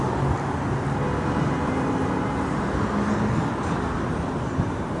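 Steady city traffic noise, a low engine hum running through it.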